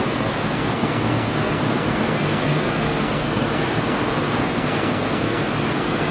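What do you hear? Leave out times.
Steady running noise of a moving road vehicle: a constant low engine hum under even road noise.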